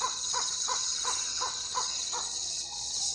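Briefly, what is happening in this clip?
Nature soundscape: a steady high-pitched chorus throughout.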